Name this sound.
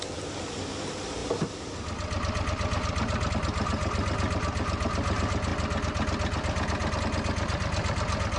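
boat engine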